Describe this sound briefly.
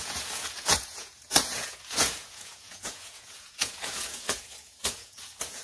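Machete chopping through dry corn stalks.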